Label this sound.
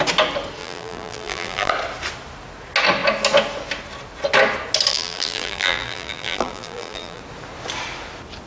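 hand tools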